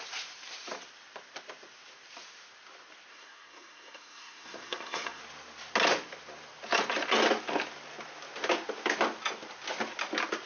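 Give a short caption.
Irregular metallic clicks and clinks of a small wrench working a car battery terminal nut.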